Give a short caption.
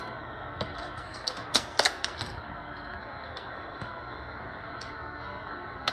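Crackling and clicking of a food package being worked open by hand.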